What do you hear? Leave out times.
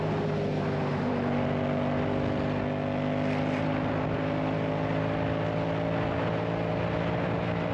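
Sport motorcycle engine heard from on the bike.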